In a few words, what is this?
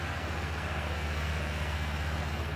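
boom lift engine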